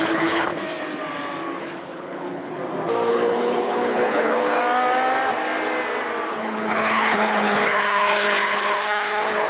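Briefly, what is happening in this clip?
GT race cars with V8 engines, a Mercedes SLS AMG GT3 and Ferrari 458s, passing one after another at speed, engine pitch repeatedly rising and falling through gear changes and braking for corners.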